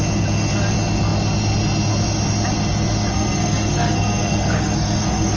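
Fokker 70's rear-mounted Rolls-Royce Tay turbofans heard from inside the cabin, running steadily while the plane taxis: a continuous low rumble with several steady high whining tones over it.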